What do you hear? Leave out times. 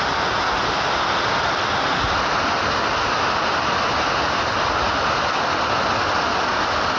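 Waterfall pouring down a rock face.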